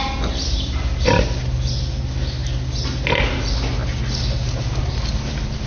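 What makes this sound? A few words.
piglet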